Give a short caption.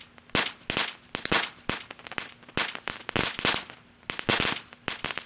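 Imperial Dragon Crackling Dragon crackle fountain burning: a soft hiss of sparks.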